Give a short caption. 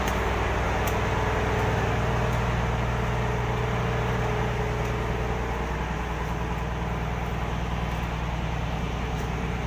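Steady loud hum of ship's engine-room machinery, several constant tones over a noisy rush.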